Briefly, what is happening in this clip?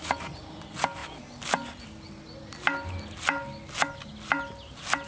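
Chef's knife chopping green onions and mint on a bamboo cutting board: eleven steady knife strikes, each with a short woody ring.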